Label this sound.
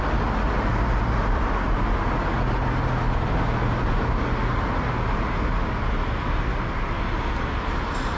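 traffic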